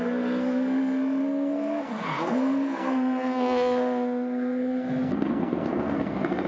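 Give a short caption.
Rally cars at full throttle, one after another, their engine pitch climbing and dropping again and again through gear changes and lifts for corners.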